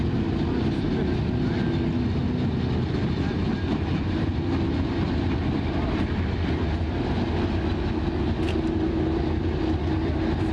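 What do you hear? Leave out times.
A field of limited late model dirt-track race cars circling together, their V8 engines running in a loud, steady drone of several overlapping engine notes that drift slightly in pitch.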